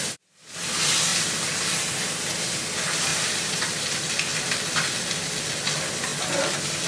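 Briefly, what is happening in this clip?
Food sizzling as it fries in a stainless steel skillet on a gas burner: a steady hiss.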